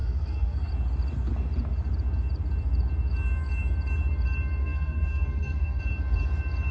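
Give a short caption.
Railroad grade-crossing bell ringing in a quick steady rhythm while the crossing is active, over the low rumble of an approaching diesel train.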